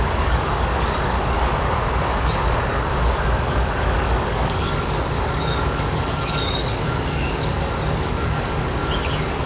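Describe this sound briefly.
Norfolk Southern diesel locomotives running, giving a steady low rumble.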